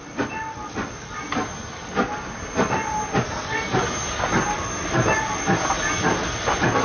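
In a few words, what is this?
steam whistle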